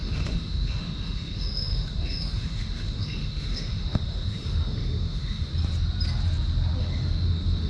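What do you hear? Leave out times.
Outdoor ambience: a steady high insect trill with scattered bird chirps.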